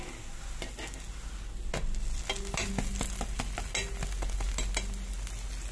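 Pancake frying with a light sizzle in a nonstick pan, while a metal slotted spatula knocks and scrapes against the pan several times. The sharpest knocks come about two, three and four seconds in.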